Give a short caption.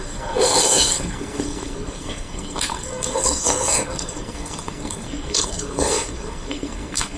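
A person chewing and eating food, with scattered light clicks of a metal fork against the iron wok.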